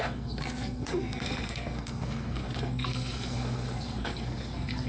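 A few sharp clicks in the first second or so, then chicken broth poured from a carton into a cast iron Dutch oven, a splashing, trickling sound from about three seconds in.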